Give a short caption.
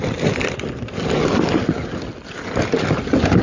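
Plastic bags rustling and crinkling, with small knocks and clicks, as a hand rummages through a bucket of gear.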